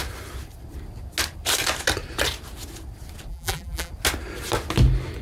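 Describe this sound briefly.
Tarot cards being shuffled and drawn by hand: an irregular series of crisp flicks and taps, with a few soft knocks late on.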